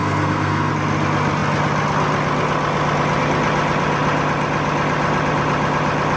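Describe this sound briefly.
The boat's inboard engine, just fitted with a new thermostat and gasket and refilled with coolant, running steadily at idle.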